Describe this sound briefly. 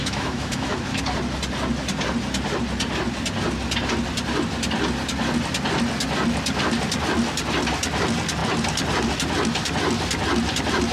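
Old Ruston Hornsby stationary diesel engine with a large flywheel running steadily: a fast, even mechanical clatter over a steady low drone.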